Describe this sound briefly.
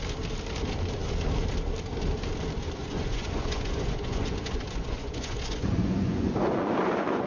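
Heavy rain pelting a vehicle, a dense patter of drops over a low rumble.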